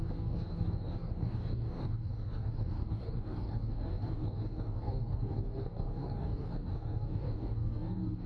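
Car engine and road noise heard from inside the cabin at track speed. The engine holds a steady note as the car slows, then gives a brief rise in pitch near the end as the driver shifts down.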